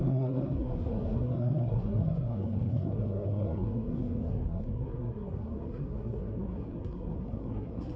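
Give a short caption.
Mercedes-Benz O 530 Citaro Facelift city bus heard from inside while driving.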